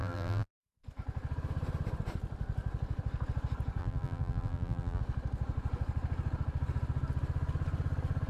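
Royal Enfield Hunter 350's single-cylinder engine running steadily under way, with a regular, even thump. The sound cuts out for a moment about a second in.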